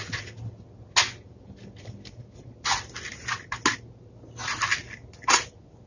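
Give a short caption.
Hands handling small objects at a workbench: a string of short rustles and sharp clicks.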